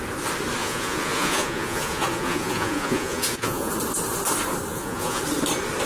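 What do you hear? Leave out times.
About ten irregular light clacks and knocks in a small tiled room, made by a person in slide sandals moving about on a wet ceramic tile floor while handling a string mop.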